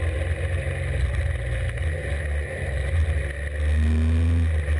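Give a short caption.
Norton 750 Commando's air-cooled parallel-twin engine running hard uphill, heard from on the bike, its revs rising and falling several times as the rider rolls on and off the throttle.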